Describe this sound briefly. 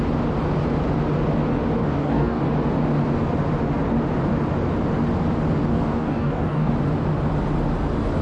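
An engine running steadily with a low drone.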